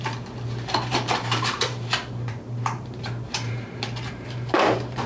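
Cardboard packaging being handled: a series of light clicks and rustles as the boxed instruction manual is turned over in the hands, with one louder knock near the end. A steady low hum lies underneath.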